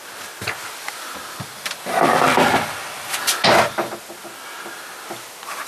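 Wooden cabin door being opened: a scraping rustle about two seconds in, then a single sharp click, followed by a few faint knocks.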